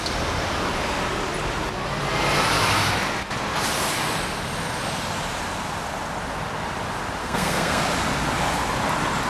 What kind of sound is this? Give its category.
Soundscapes > Urban